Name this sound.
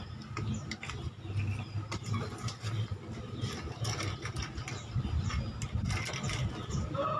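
rooster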